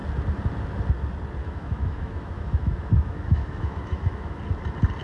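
IKA C-MAG MS 7 magnetic stirrer running under a glass bottle of buffer, a steady hum with irregular low thumps several times a second.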